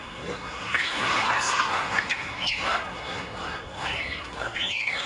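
A loud rush of noise about a second in, then a few short, high squealing animal calls that rise and fall in pitch, about two and a half, four and five seconds in.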